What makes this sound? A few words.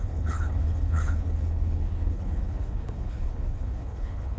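bird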